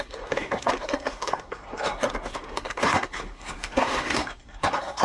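Cardboard figure box being opened by hand: tabs and flaps popping and the box sliding apart over its plastic tray, an irregular run of small clicks, scrapes and crinkles, the loudest about three seconds in.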